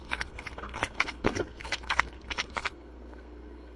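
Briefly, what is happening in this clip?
Close-up gulping of a carbonated soda from a plastic bottle.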